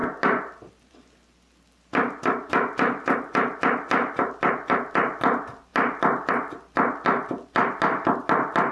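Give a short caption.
A utensil beating rapidly in a bowl, as when whisking eggs.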